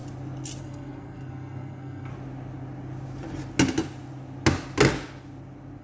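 Metal kitchen tongs knocking against a steel cooking pot, three sharp clanks about three and a half to four and a half seconds in, over a steady low hum.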